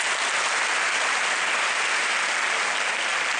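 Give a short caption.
Audience applauding.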